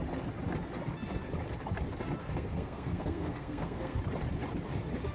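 Pedal boat under way: its pedal-driven paddle wheel churns the water with a steady clattering, broken by irregular low knocks.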